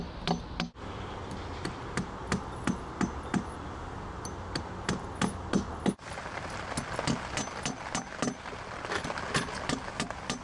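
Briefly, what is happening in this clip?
Claw hammer driving steel nails into an elm log.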